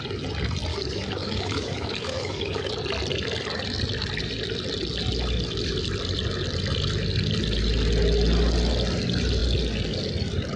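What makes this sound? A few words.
water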